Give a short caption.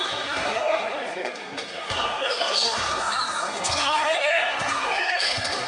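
Spectators chattering close by in a reverberant sports hall, over a basketball being dribbled on the wooden court.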